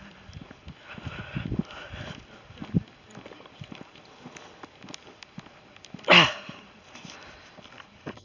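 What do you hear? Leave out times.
Footsteps of a person walking on a tarmac path.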